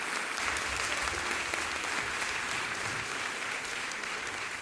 220625-08 FR Applause
Applause in a medium sized theatre / concert hall (8th file).
Sample extracted from the video of the last biennial show held by the school in which my daughter is learning ballet.
Fade in/out applied in Audacity.